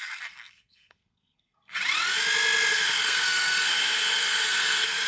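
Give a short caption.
Electric drill with a hole saw cutting through a plastic pipe.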